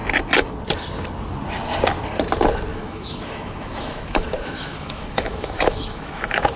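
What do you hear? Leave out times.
Irregular sharp clicks and knocks, about a dozen, from working on a road bike during a stop to raise and re-tighten its seat post, which had been slipping down.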